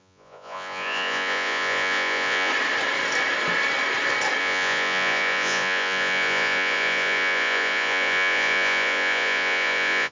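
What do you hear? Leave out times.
Midea electric hand mixer with wire whisk beaters whipping egg whites and sugar in a stainless steel bowl.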